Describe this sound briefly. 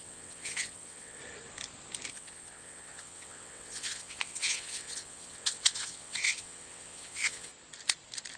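Airsoft BBs being dropped by hand into the loading holes of a Zoxna mini launcher. Faint, irregular small clicks and ticks.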